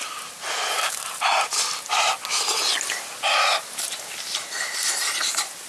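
A man eating hot food from a hot pot, huffing sharp breaths in and out through his mouth: three short breaths, the last the loudest.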